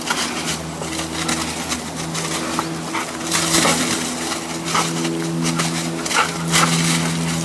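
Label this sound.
dog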